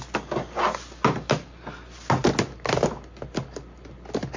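Small plastic seed-storage cases clicking and knocking as they are handled and set into their plastic storage box: several sharp, irregular clicks with softer taps between.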